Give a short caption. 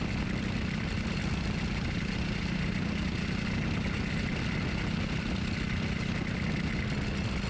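A racing go-kart's small engine running close to the microphone as the kart laps the track, its note holding fairly steady throughout.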